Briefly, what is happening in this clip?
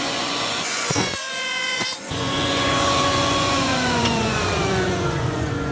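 Router table motor with a carbide sash cutter.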